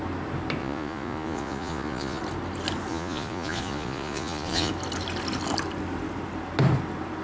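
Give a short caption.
A metal spoon stirring sugar, sweetened condensed milk and water in a stainless steel pot, with irregular clinks and scrapes against the pot's sides and liquid swishing.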